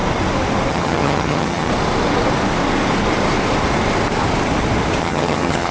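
Steady traffic noise from cars and minivans running at a kerb, an even din with a deeper rumble growing about four and a half seconds in.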